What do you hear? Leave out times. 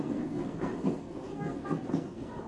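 Echizen Railway electric train running, heard from inside the car.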